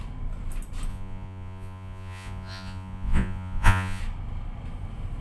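A few light clicks, then one loud door knock about three and a half seconds in, over the steady low hum of the ship.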